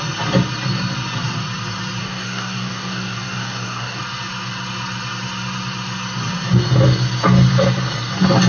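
Vacuum cleaner running steadily with a low hum and airy hiss as its hose sucks dust out of a gas water heater's combustion chamber and flame arrester. In the last few seconds the hose knocks and scrapes as it is moved around inside.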